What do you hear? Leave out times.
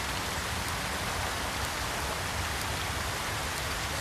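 Fountain water falling and splashing steadily, a constant even hiss.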